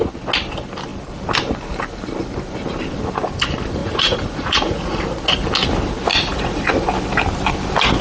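Close-miked chewing of braised pork short rib: wet lip smacks and mouth clicks, irregular, a couple a second, coming more often from about halfway through.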